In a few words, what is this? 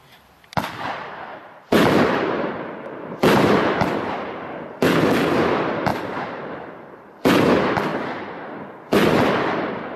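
fireworks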